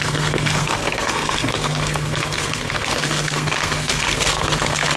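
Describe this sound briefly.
A sheet of paper being folded and creased by hand for origami: irregular crinkling and rustling as the paper is pressed and bent.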